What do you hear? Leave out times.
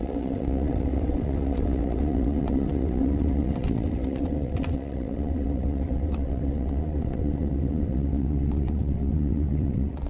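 Airbus A320-family airliner's jet engines at takeoff power heard from inside the cabin, a loud steady rumble through the takeoff roll, liftoff and initial climb.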